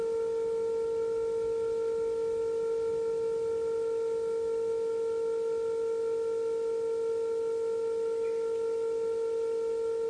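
A steady mid-pitched test tone with faint overtones, coming from the 1957 Ekco U245 valve radio's loudspeaker as an alignment signal is fed through its IF stages. The tone holds constant in pitch and level while the second IF adjustment is turned, making no difference.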